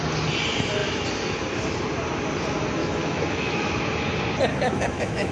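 Steady shopping-mall ambience: an even, broad rush of hall noise with faint background voices, and a few short clicks about four and a half seconds in.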